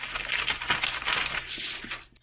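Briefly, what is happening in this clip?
Scissors cutting through green painter's tape stuck on parchment paper.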